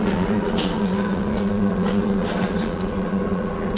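Industrial sewing machines running in a workroom: a steady motor hum with a few faint light clicks.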